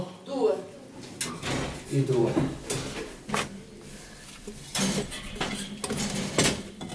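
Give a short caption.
Irregular knocks, clinks and clattering of objects being handled and moved about in a small room, with a voice at times.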